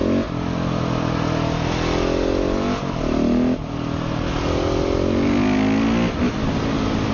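KTM 690 SMC R's 690 cc single-cylinder engine pulling hard in third gear. Its pitch rises and drops back four times as the throttle is opened and shut, then runs steadier near the end.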